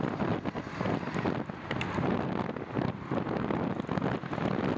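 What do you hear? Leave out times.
Wind rushing over the microphone of a moving bicycle, a steady noise, with irregular knocks and rattles as the bike jolts over cracked asphalt.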